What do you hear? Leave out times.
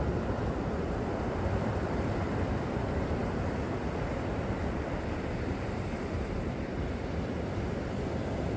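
Ocean surf and wind: a steady rushing noise that slowly swells and eases.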